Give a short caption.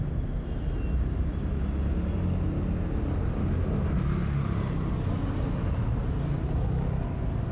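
City street traffic: cars passing steadily on the road alongside the sidewalk, a continuous low rumble of engines and tyres.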